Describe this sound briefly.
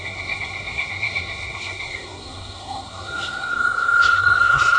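Bull elk bugling, the rutting call.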